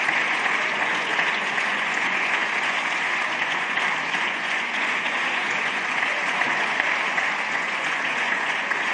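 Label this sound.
applause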